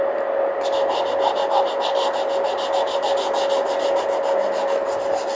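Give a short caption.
Pencil scratching on drawing paper in quick, repeated sketching strokes, in two spells.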